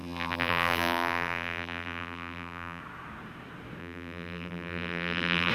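Traffic noise: passing vehicles rising and falling, quietest about halfway through and building again toward the end.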